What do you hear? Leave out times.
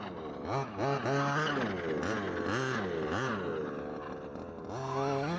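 Small two-stroke gas engine of a Redcat Rampage MT V3 1/5-scale RC monster truck revving up and dropping back to idle again and again as the truck accelerates and turns on dirt.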